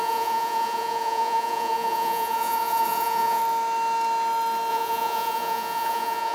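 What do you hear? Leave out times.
Stepper motor on a home-built DLP resin 3D printer's Z-axis, stepping slowly and giving a steady, unchanging whine with a weaker lower tone beneath it.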